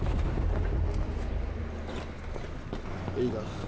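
Steady low outdoor rumble with a few faint clicks, and a faint voice about three and a half seconds in.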